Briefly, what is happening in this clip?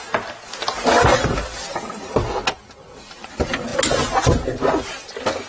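Handling noise from a red hose and white plastic tubing being pulled and moved by hand: irregular clicks, knocks and rustling, a few louder knocks among them.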